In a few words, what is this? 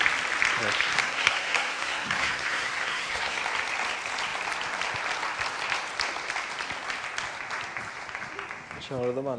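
applause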